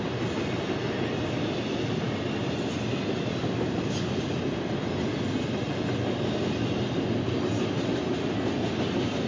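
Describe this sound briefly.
Double-stack intermodal container train rolling past, with the loud, steady noise of its well cars' steel wheels on the rail and occasional sharp clicks.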